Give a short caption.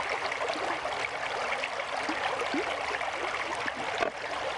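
Shallow stream rushing and splashing over rocks, a steady even wash of water.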